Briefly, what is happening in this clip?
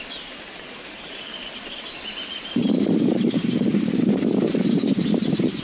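Soft steady hiss of light monsoon rain with birds calling again and again, several short trilled chirps.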